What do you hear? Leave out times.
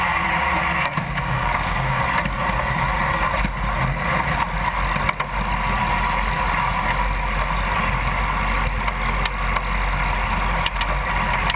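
Riding lawn mower's engine running steadily as the mower drives over a rough trail, heard loud and close from a camera mounted on the machine.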